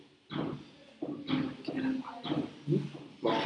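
A person speaking, in short broken phrases.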